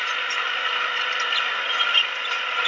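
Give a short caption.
Crawler bulldozer working: a steady mechanical drone with the squealing and clicking of its steel tracks and running gear, and a few louder clanks.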